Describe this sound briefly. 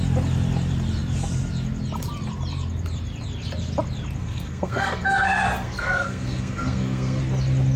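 Chickens at feed.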